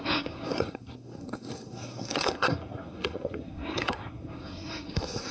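Paper handling noise: rustling and scraping with several sharp clicks, the loudest near two and a half seconds in and about four seconds in.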